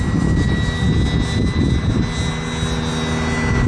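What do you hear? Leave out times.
Radio-controlled model biplane flying overhead, its motor and propeller making a thin whine that gently rises and falls in pitch as it manoeuvres.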